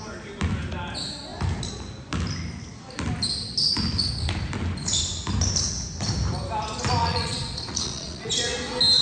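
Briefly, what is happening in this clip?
Basketball being dribbled on a hardwood gym floor, with sneakers squeaking and players' and spectators' voices echoing in the hall.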